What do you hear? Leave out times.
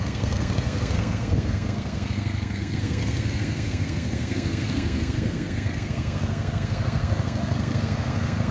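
Small garden-tractor engines running steadily at a low, lumpy beat: the Briggs & Stratton on a custom steel-wheeled tractor and a John Deere 110 moving across the yard.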